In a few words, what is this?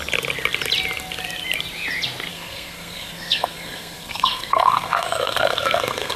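pouring liquid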